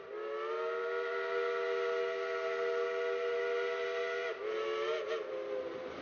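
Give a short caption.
Railroad cars rolling past with a steady rumble and clatter of wheels on rail.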